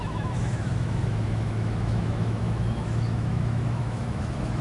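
A steady low engine hum that grows stronger in the middle and eases off near the end, over a hiss of outdoor background noise, with a faint bird chirp at the start.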